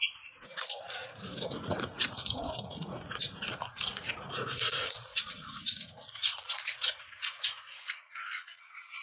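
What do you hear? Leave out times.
Chewing, and cooked shrimp being peeled by hand.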